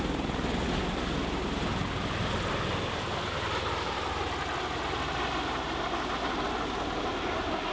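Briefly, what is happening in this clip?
MV-22B Osprey tiltrotor aircraft flying low overhead: loud, steady noise of the proprotors and twin turboshaft engines.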